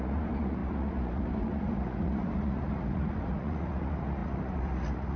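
Steady city traffic noise: a continuous low rumble of road vehicles with a faint engine hum.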